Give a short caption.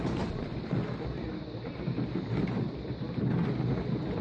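Hollow plastic play balls clattering against each other and the plastic wading pool as golden retriever puppies scramble through them.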